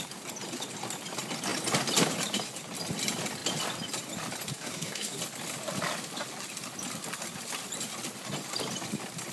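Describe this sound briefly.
A four-in-hand team of ponies in harness, their hooves clip-clopping irregularly on a dirt track over the steady rumble and rattle of the carriage rolling along, with a few louder knocks.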